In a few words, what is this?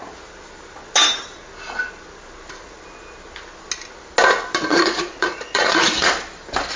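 ladle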